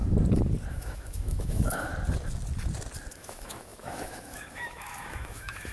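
A young cow's hooves and a person's footsteps on dry, leaf-strewn ground, with short clucks from chickens in the yard.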